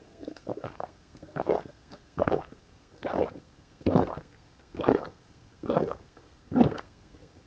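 A person gulping tomato juice from a glass mug, picked up close: about eight loud swallows in an even rhythm, a little under one a second.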